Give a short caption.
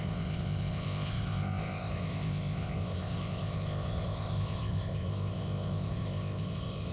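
Swaraj 855 tractor's three-cylinder diesel engine working under load, pulling a fully loaded trolley.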